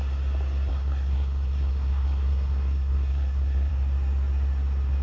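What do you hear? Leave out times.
A steady low rumble, unchanging in level throughout. Over it.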